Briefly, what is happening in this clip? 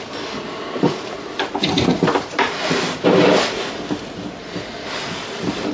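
Handling sounds from working on an opened cordless tool battery pack: irregular clicks, knocks and light rubbing as gloved fingers pull and wiggle its circuit board and tools are set down on the bench.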